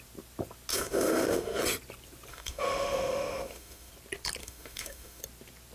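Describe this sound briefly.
A person eating stingray soup: chewing and slurping the broth from the bowl, with several loud gasping exhales.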